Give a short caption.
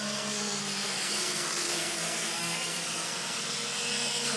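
Several racing karts' engines buzzing and sliding up and down in pitch as they race on a wet track. The sound swells and fades as each kart passes close, with a hiss of tyre spray off the wet surface at each pass.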